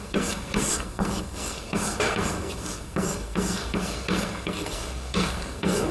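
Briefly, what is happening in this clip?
Chalk on a blackboard.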